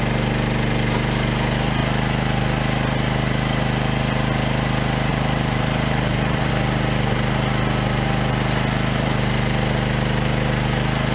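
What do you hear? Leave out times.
Regon R1 firewood processor running steadily as logs are cut and split, its engine note shifting several times as the machine works under load.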